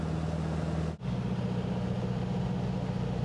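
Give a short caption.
Van's RV-8 light aircraft's piston engine and propeller droning steadily in flight.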